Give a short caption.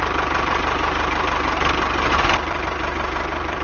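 Diesel tractor engine running steadily, with a quick, even knocking beat.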